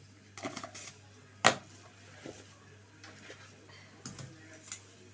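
Kitchen clatter from steel containers and utensils being handled: a few scattered knocks and clinks, the sharpest about one and a half seconds in, over a low steady hum.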